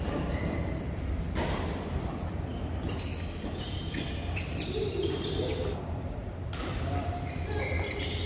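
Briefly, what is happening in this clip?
Badminton doubles rally in an echoing sports hall: a series of sharp racket strikes on the shuttlecock, with short squeaks of shoes on the court floor.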